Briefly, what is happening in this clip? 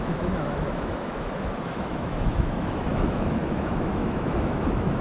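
Sea surf washing steadily onto the beach, with wind rumbling on the microphone.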